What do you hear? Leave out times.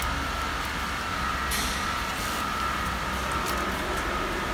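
A steady high-pitched whine runs under hand-handling noises at a car's steering column.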